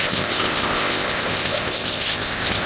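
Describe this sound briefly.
Steady rain falling on the street and roofs, with single drops striking close by.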